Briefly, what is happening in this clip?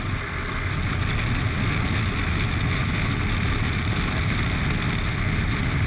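Motorbike engine pulling away and accelerating.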